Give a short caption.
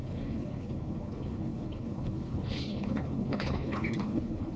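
Tail end of a commercial toilet flush: a steady low rush of water in the bowl and pipes, with a few faint drips and clicks.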